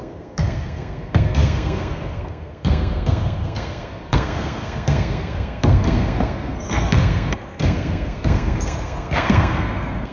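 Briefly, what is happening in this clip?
Size 5 basketball bouncing on a wooden gym floor.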